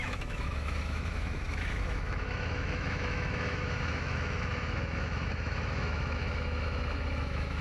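Motorcycle engine idling steadily.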